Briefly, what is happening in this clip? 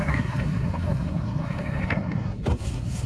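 Steady low rumble of wind on the microphone.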